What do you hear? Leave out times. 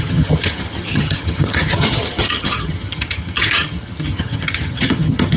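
A screwdriver prying a broken wooden chair back segment loose from its glued dowel joint: scattered clicks, taps and scrapes of steel on wood.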